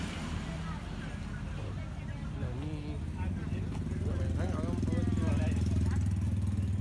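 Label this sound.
vehicle engine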